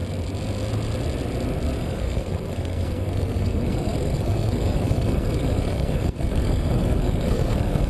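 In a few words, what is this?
road noise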